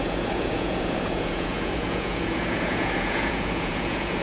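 Hyundai-WIA L400LMC CNC lathe spindle turning its 15-inch 3-jaw chuck at 150 RPM in low range: a steady mechanical hum with low droning tones.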